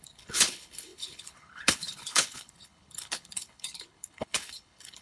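Dry leaf litter crunching underfoot in short, scattered crackles, roughly one a second.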